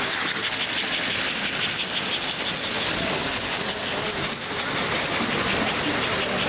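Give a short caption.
American Flyer S-gauge model steam locomotive and passenger cars rolling past on two-rail track.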